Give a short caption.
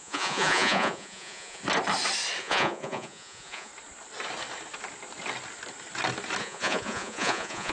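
Handling noise as string is tied to a metal magnet on the truck's metal side rail: rustling and scraping, with small clicks and knocks.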